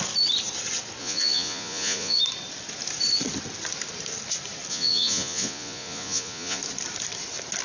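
Cassava roots being set down one by one into a woven basket: about five dull knocks a second or two apart, with light rustling of roots and dry stalks between them. A bird chirps with short high notes several times.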